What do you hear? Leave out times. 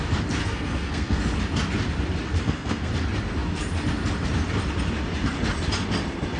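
Wheels of a fully loaded freight train of BCNA covered wagons rolling past close by, with a steady rapid clickety-clack over the rail joints.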